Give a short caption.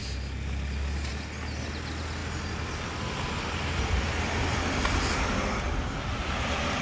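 A motor vehicle driving past on the road.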